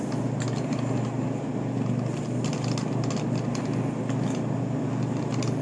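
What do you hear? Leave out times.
Scattered light clicks and taps over a steady low hum.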